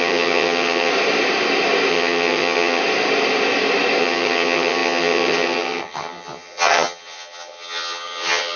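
Chinese 5 kW diesel parking heater's blower fan running steadily in its after-run once the heater has been switched off, which the owner takes for clearing out residual heat. The fan stops about six seconds in, and a short burst of rushing noise follows about a second later.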